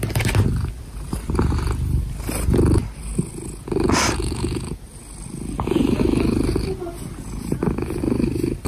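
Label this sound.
cat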